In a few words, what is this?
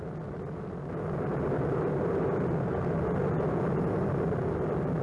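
lava vent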